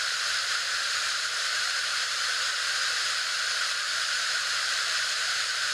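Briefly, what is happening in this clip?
Waterfall swollen with high water, pouring over rock ledges in a loud, steady hissing rush with little low rumble.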